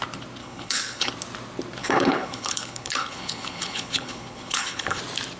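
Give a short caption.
Thick, melted plastic of a disposable cup clicking and cracking as a blade cuts and pries it off a boiled egg: scattered sharp snaps.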